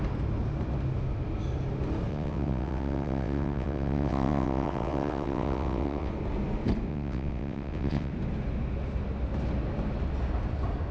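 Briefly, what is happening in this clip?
Street traffic heard from a moving bicycle: a steady low rumble of cars and wind on the microphone, with a few short clicks along the way.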